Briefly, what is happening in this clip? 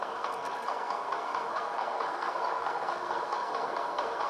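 Bridgeport vertical milling machine running steadily.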